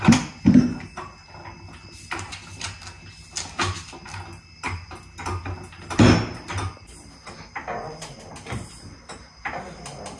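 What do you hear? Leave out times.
Low-profile floor jack worked by its long handle: irregular metal clicks and clanks.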